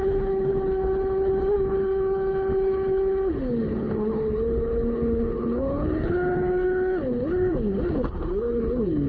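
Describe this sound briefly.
Electric motor of a 6S LiPo-powered Inception RC speed boat running, with water rushing and splashing against the hull, heard from a camera on its deck. The motor's whine follows the throttle.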